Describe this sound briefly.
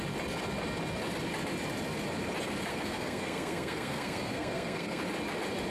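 Freight train's covered hopper cars rolling past at speed: steel wheels on the rails make a steady loud rumble and clatter, with a few faint steady high-pitched tones over it.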